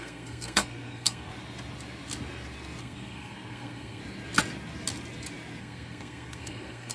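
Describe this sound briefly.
Five or six sharp, separate metallic clicks as the mechanism of an Underwood Noiseless typewriter is handled at its mainspring and draw-band pulley, over a steady low hum.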